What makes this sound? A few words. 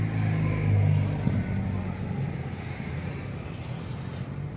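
vehicle engine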